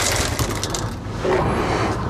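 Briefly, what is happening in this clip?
Whole coffee beans poured from a bag into an electric coffee grinder's hopper.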